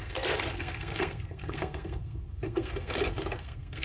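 Someone drinking soda from a thin plastic cup: sips and swallows, with the plastic crinkling in the hand and ice shifting, in several short bursts.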